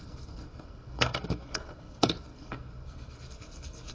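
Pencil shading strokes scratching and rubbing on a paper tile: a few separate scratches, then a run of quick short strokes, several a second, near the end.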